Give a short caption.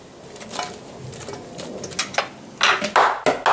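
Chef's knife cutting through raw kohlrabi onto a wooden cutting board: separate sharp chops at uneven intervals.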